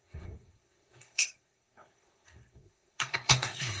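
Clicks and knocks of an FN SCAR-16S rifle's parts being handled and fitted back together: a few scattered clicks, then a quick run of clattering from about three seconds in.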